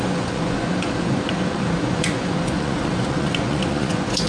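Scattered light clicks and ticks of small plastic printer parts being handled and set down, a handful of sharp ticks spread over a few seconds, over a steady background hum.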